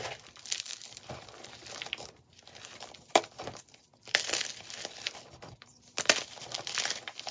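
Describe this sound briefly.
Blocks of fairly hard SPRI gym chalk crushed and crumbled between the fingers, a dense run of dry crunches and crackles, played back sped up.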